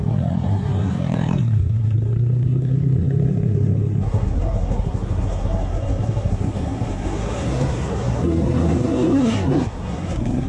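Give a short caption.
Off-road motorcycle engines revving hard and easing off again and again while climbing steep dirt hills, across several cut-together clips.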